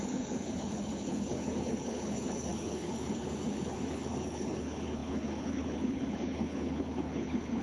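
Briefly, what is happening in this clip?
Train running on the rails with a steady dense rumble.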